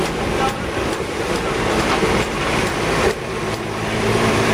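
Heavy track-construction machinery running: a steady diesel-type engine drone that grows stronger near the end, with regular knocks about two to three times a second.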